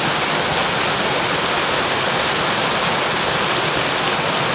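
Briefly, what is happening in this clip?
Small woodland waterfall spilling down a rock face: a steady, faint rush of falling water.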